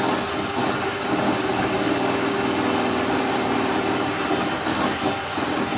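Two electric hand mixers running at once, a steady motor whine with the beaters whirring through a white mixture in a glass bowl.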